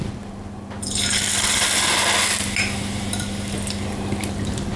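Rice crisp lowered into hot frying oil: a burst of sizzling starts about a second in and after about a second and a half settles to a quieter, steady frying hiss. A single click comes just after the burst, and a steady low hum runs underneath.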